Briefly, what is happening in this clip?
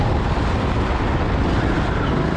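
Sodi rental go-kart's engine running at speed, heard from the driver's seat, its pitch climbing and sagging several times as the throttle is opened and eased around the track.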